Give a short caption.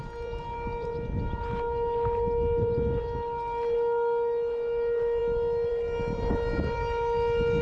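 A steady whining tone with several overtones holds at one pitch throughout, over a low rumbling noise.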